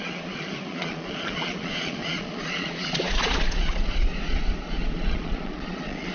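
Hooked fish splashing and thrashing at the water's surface beside the boat as it is reeled in, with the loudest splash about halfway through.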